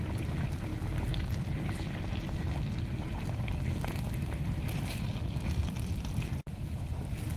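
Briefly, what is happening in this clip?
Battered banana cakes deep-frying in hot oil, a steady sizzle.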